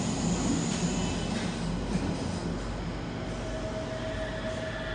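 Rome Metro train running, heard from inside the carriage: a steady low rumble of wheels and running gear. A high thin whine stops about a second in, and a new electric whine comes in about three and a half seconds in.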